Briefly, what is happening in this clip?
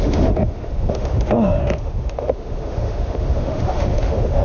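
Rustling brush and handling noise as a fallen dirt bike is hauled upright through undergrowth, with the rider's short grunts and breathing, over a steady low rumble on the helmet-camera microphone.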